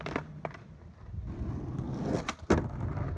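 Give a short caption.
Skateboard wheels rolling on concrete, broken by many sharp clacks of the board popping and landing.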